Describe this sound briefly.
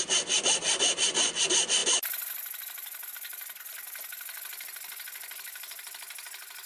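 A coping saw cutting through a maple blank.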